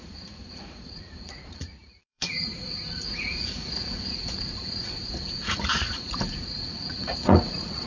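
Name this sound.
cricket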